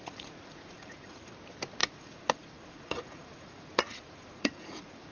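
A spoon stirring a wet bread-and-egg mixture in a metal mixing bowl. About eight sharp clinks come as the spoon knocks the side of the bowl, irregularly spaced and mostly in the second half.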